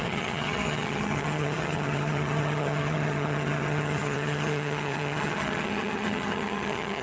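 Hyundai crawler excavator's diesel engine and hydraulics working under load as the bucket scoops wet peat and lifts it out of the trench. The engine note holds steady, then shifts about five and a half seconds in as the boom swings up.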